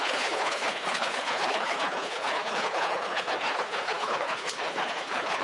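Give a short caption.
Large hailstones pelting a wooden cabin, heard from inside: a loud, continuous clatter of countless hits, with sharper single cracks standing out here and there.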